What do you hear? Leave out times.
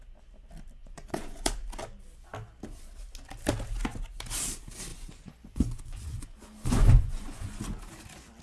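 A cardboard shipping case being opened by hand and the card boxes inside slid out and stacked: rustling, scraping cardboard and small knocks.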